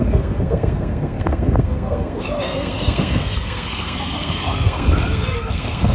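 A Bentley Bentayga SUV moving slowly past, its low engine and road rumble mixed with crowd chatter and wind on the microphone. A steady hiss joins in from about two seconds in until near the end.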